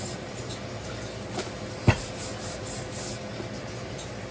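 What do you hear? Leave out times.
Wooden rolling pin rolling out a potato-stuffed paratha on a granite countertop: soft rubbing of the pin over the floured dough, with about ten sharp knocks spread through. A steady low hum runs underneath.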